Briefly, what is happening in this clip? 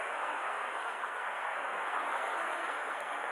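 Sea surf washing and breaking against a rocky shore.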